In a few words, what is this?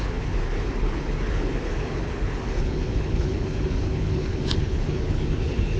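background noise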